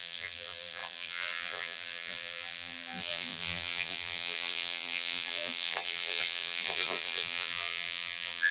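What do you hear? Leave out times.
Turmeric-marinated small whole fish frying in hot oil in an aluminium wok.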